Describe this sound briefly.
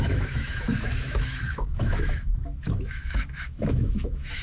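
Penn Slammer spinning reel being cranked fast while jigging, its gears whirring in bursts that start and stop sharply.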